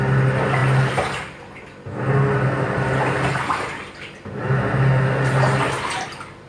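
Top-loading washing machine in its wash cycle: the motor hums and the water churns in strokes of about two seconds, stopping briefly between them, three strokes in all.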